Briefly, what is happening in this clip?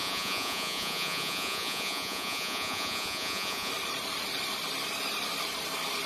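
Triumph Tiger 800 XCA's three-cylinder engine idling steadily through an Arrow aftermarket exhaust.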